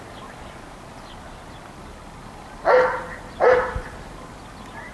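Dog barking twice, two short sharp barks less than a second apart a little past the middle.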